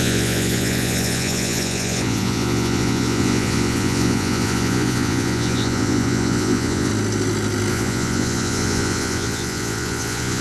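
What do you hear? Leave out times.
Mahindra Yuvo 575 DI tractor's diesel engine running under load, dragging a rotavator through wet paddy-field mud in which the tractor keeps sinking.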